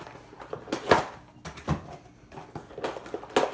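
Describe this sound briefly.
Small cardboard mystery-figure boxes being handled and torn open: a run of irregular scrapes and sharp clicks.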